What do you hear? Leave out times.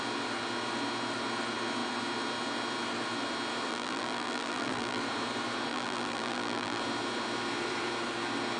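Metal lathe running steadily, set up for thread cutting: an even mechanical hum with several held whining tones from its motor and gearing.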